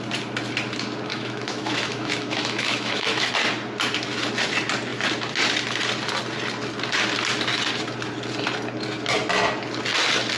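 Thick plastic vacuum-seal bag crinkling and rustling as it is snipped open with scissors and pulled apart, with irregular sharp crackles and clicks.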